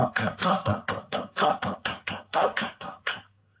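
A man's voice demonstrating a straight-eight beat: a quick, even run of short percussive syllables, about five a second, each given equal weight. It stops about three and a half seconds in.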